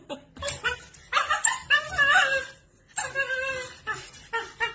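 A dog yipping and barking in short, quick calls, with a longer wavering whine about a second in.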